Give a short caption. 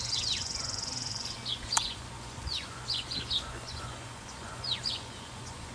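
Small birds chirping over and over: short, quick, high chirps that drop in pitch.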